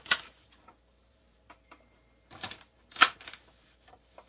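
Large kitchen knife chopping through a bunch of raw asparagus spears: a few crisp, sudden cuts with the blade knocking the cutting surface, the loudest about three seconds in.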